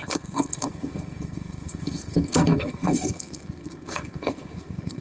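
Dry pine needles and twine rustling and crackling as hands pull the twine tight and knot it around the bundle, with scattered faint ticks and a louder crackle about two and a half seconds in.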